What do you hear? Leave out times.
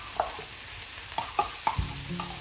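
Sliced onions and canned corned beef sizzling in hot oil in a frying pan, stirred and scraped with a wooden spatula.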